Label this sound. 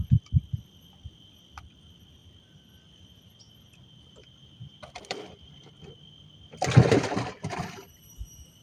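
insects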